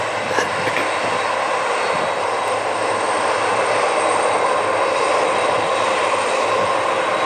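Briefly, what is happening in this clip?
Boeing 747-400 taxiing, its four turbofan engines giving a steady jet whine over a rushing hiss.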